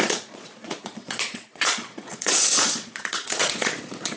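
Cardboard shipping box being worked at by hand while trying to get through the packing tape: irregular crunching and crackling of cardboard and tape, loudest a little past halfway.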